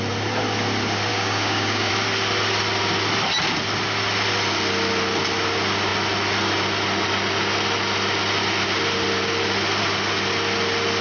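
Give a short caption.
Caterpillar 345B L Series II hydraulic excavator's diesel engine running steadily while the machine digs and swings.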